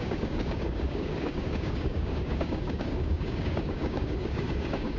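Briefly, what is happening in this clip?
Long freight train of loaded tank cars rolling past at close range: the steady, unbroken noise of steel wheels running on the rails, heaviest in the low end.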